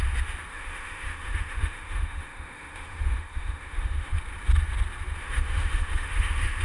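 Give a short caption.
Wind buffeting the microphone of a camera carried on a moving mountain bike, an uneven low rumble that rises and falls, over a steady hiss of tyres on a dirt trail.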